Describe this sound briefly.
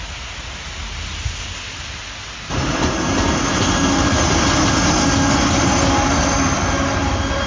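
MaK G 1206 diesel-hydraulic shunting locomotive moving a train of tank wagons.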